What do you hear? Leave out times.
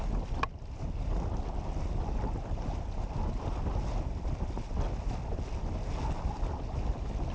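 Steady wind buffeting the microphone aboard a sailboat under way, with water washing along the hull.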